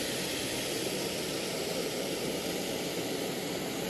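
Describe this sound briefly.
Water from a kitchen faucet running steadily into a stainless steel sink, filling it with soapy water.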